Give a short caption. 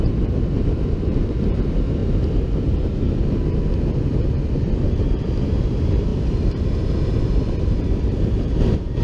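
Motorcycle riding at speed, heard from a camera on its own fairing: steady wind rush over the microphone with the engine's note underneath.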